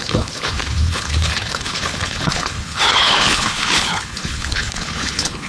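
A short rustle about two and a half seconds in, over faint voices and outdoor background.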